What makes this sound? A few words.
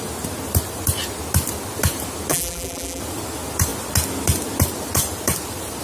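hammer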